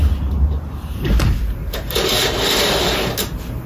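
A curtain being drawn along its rail: a knock, then about a second of sliding rasp that ends in a click.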